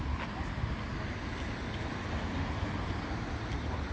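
Steady street noise: wind buffeting the microphone, with road traffic in the background.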